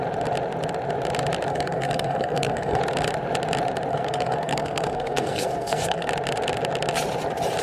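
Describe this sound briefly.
Steady wind and road noise picked up by a handlebar-mounted camera on a road bicycle riding at speed, with many small rattling clicks from the mount.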